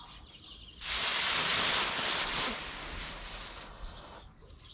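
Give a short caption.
Three clip-on fireworks igniters firing together off a single cue and lighting short pieces of green fuse.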